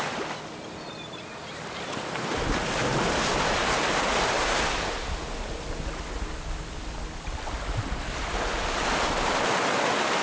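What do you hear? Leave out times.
Sea waves washing.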